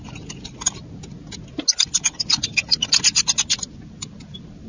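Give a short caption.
A hobby knife blade scoring and cutting thin brass sheet: scattered sharp ticks and scrapes of steel on brass.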